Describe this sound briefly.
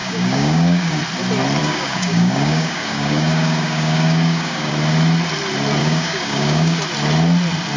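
UAZ Patriot off-roader's engine revving hard as it pushes through a deep mud bog.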